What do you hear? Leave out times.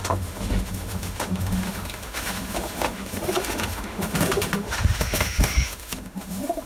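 Domestic pigeons cooing in a low, steady murmur.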